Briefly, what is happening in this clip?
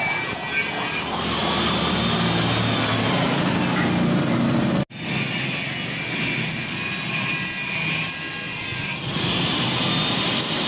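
Electric grinder working a metal motorcycle exhaust pipe: a steady grinding whine whose pitch sags and recovers as it bears on the metal.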